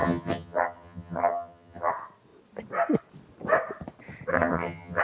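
A dog barking repeatedly, about one bark every two-thirds of a second, with a few clicks and rustles at the start.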